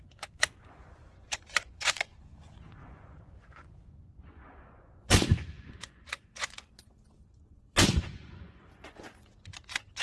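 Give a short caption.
Christensen Arms Ridgeline Scout bolt-action rifle firing through a suppressor.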